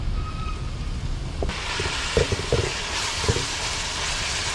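Sliced onions sizzling in hot coconut oil in an aluminium pot, stirred with a wooden spatula. The sizzle grows much louder about one and a half seconds in, with a few soft scrapes of the spatula against the pot.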